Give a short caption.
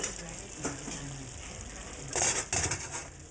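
A pan of shrimp and snow peas in coconut cream sauce sizzling and bubbling, with a few light clicks of a utensil against the pan.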